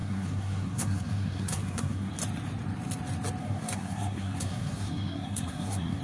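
Scattered light clicks and crackles of a clear plastic grafting strip being stretched and wound tightly around a mango graft union, over a steady low background hum.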